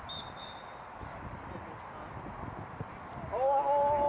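A loud, long, held shout from a person on a football pitch, starting near the end, over a low open-air background. A faint, short high tone sounds about a second in.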